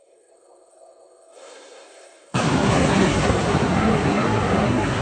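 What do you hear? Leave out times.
Sea surf washing up the beach with wind.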